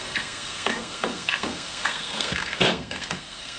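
Wooden sliding hatch being worked along its brass runner: a run of irregular wooden knocks and clicks, a few to a second, over a steady hiss.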